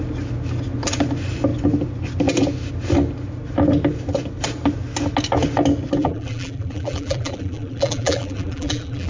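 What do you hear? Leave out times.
Locking pliers turning a washbasin faucet's fixing nut, metal grating and scraping on the threads in irregular bursts.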